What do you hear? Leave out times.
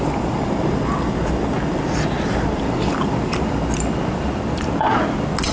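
Chewing on hot noodles from spicy fish stew.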